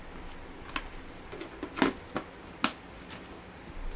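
Light clicks and knocks of hands handling craft supplies on a marble-tile work surface, about five in all, the sharpest about two seconds in.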